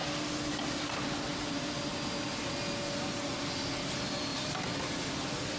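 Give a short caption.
Guitar-neck factory floor.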